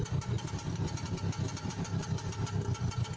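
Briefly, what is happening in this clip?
Small engine of an auto rickshaw running steadily with a rapid putter.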